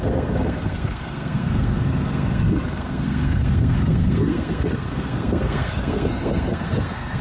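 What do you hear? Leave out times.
Tracked demolition excavator's diesel engine running.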